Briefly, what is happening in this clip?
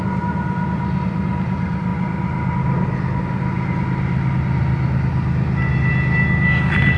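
Diesel locomotives of an approaching freight train, their engines' low rumble growing steadily louder as they come closer.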